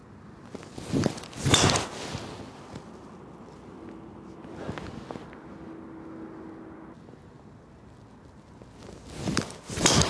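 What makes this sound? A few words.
golf driver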